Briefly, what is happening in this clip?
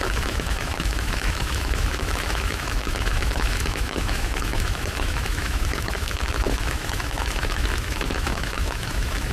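Steady rain falling, with many individual drops ticking close by at irregular moments.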